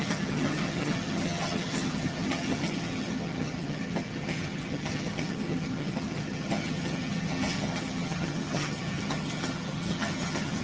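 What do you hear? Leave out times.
Pakistan Railways passenger coaches rolling past at close range: a loud, steady rolling noise with the repeated clickety-clack of wheels over rail joints.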